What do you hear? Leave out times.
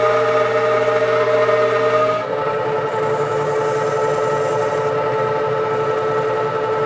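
Metal lathe running under power while turning a steel 5C collet draw tube, its drive giving a steady multi-tone whine.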